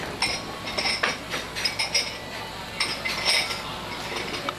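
Tableware clinking in several quick clusters of light, ringing clinks, over steady restaurant background noise.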